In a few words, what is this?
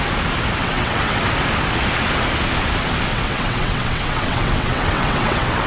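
background noise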